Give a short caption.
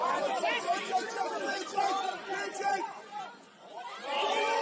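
Several voices shouting and calling over one another, players and touchline spectators at a youth football match, with no words clear.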